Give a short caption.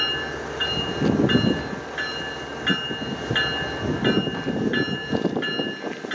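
CN freight train led by GE ES44AC and ET44AC diesel locomotives approaching and passing, the engines and rolling wheels giving an uneven low rumble.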